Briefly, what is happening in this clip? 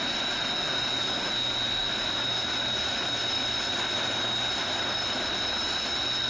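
Kawasaki T-4 jet trainers' turbofan engines running as the jets taxi on the ground: a steady, high-pitched whine over an even rushing engine noise.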